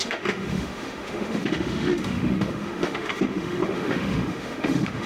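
Several stunt kick scooters rolling over asphalt and brick paving: a rough, steady wheel rumble broken by many sharp clicks and knocks from the decks and wheels.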